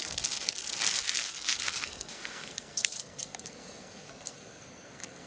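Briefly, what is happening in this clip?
A backpacking canister stove burning under an aluminium pot of water.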